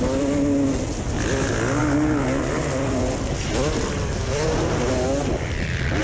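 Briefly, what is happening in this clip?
MX1-class motocross bike engine heard close up from the rider's helmet, revving hard and easing off again and again with throttle and gear changes, with other bikes' engines close by.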